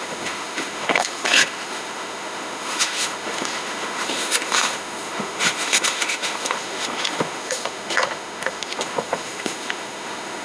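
Scattered knocks, clicks and scrapes with some rustling, loudest in two clusters about one to one and a half seconds in and about seven and a half to eight seconds in.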